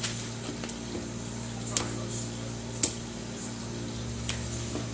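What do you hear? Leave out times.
A few short, sharp taps of a knife and raw halibut fillets being handled on a plastic cutting board, over a steady low mechanical hum.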